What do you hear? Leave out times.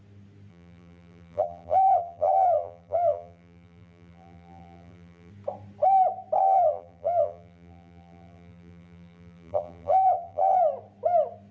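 Spotted dove (tekukur) cooing: a short note and three coos per phrase.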